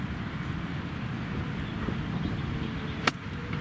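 A golf club striking a golf ball in a full approach swing: one sharp, short click about three seconds in. A steady low rumble runs underneath.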